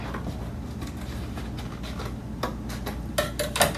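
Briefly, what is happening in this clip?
Paper and plastic packaging rustling and crinkling as a padded shipping envelope is opened by hand.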